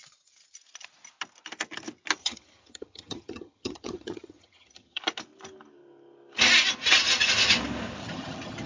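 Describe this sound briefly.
Clicks and rustling.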